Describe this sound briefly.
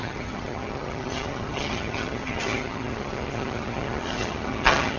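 Airport apron ambience.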